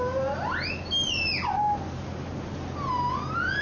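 A sliding pitched tone sweeps high and falls back over about a second and a half, then a second, shorter tone rises near the end.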